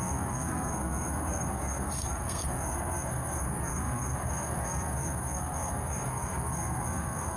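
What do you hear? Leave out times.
Insect chorus of crickets: a steady high trill with a rapidly pulsing note just below it, over an even low background hum. A few faint clicks are scattered through.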